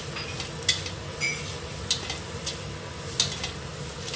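Metal spatula scraping and turning food in a steel wok during a stir-fry, with three sharp clinks of the spatula striking the wok about a second apart, over a steady low hum.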